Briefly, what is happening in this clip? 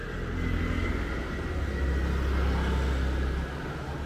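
A motor vehicle passing close by on the street.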